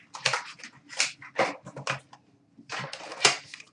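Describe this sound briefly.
Trading card box and pack being opened and the cards handled: irregular rustling, crinkling and clicks of cardboard, wrapper and card stock, in quick short bursts of uneven loudness.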